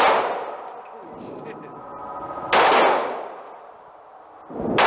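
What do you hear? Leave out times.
Glock pistol fired on semi-automatic.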